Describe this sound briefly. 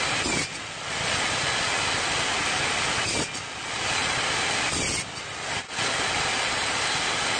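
Table saw running and making repeated crosscuts through wooden strips, chopping them into short wedge-shaped segments.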